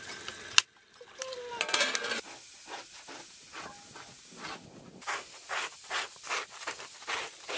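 Hand scraper drawn over a fur hide in rhythmic rasping strokes, about two to three a second, starting a couple of seconds in. Before it, a brief voice and a single sharp knock.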